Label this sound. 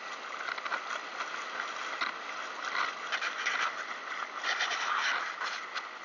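water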